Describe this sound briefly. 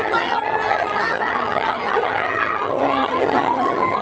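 Many children's voices talking over one another in a continuous, loud chatter.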